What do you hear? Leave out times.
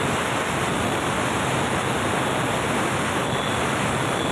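Electric angle grinder grinding the edge of a granite tile to shape a stair-nosing profile: a loud, continuous harsh grinding noise.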